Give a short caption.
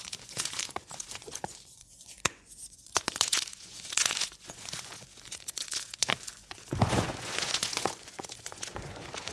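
Blocks and chunks of gym chalk crunching and crumbling between the fingers, with crumbs and pieces dropping back onto a pile of chalk.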